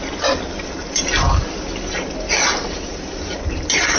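Metal spatula stirring minced mutton in a steel kadai: several short scrapes and knocks of metal against the pan.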